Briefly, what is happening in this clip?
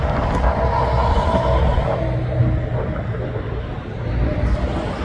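Highway traffic passing: an articulated container truck and cars going by, a steady rumble of engines and tyres on the road that rises and falls as vehicles pass.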